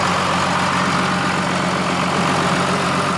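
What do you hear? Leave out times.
John Deere 6068 inline six-cylinder diesel idling steadily, an engine with heavy crankcase blowby.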